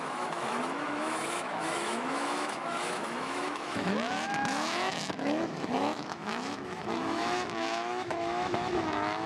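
BMW drift cars' engines revving in quick, repeated rising sweeps, over a steady hiss of tyres spinning and squealing as the cars slide sideways.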